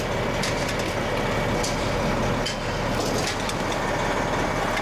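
Fire engine's engine idling steadily, with a few light clicks scattered through it.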